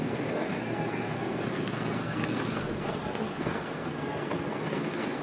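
Regal motorboat's engine running at low speed while stopped in the water, a steady hum mixed with water noise and wind buffeting the microphone.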